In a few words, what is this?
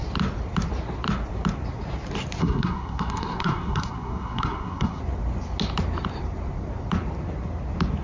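razor blade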